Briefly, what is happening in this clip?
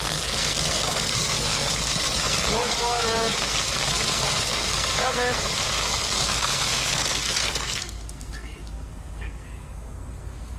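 Garden hose spraying water in three spells.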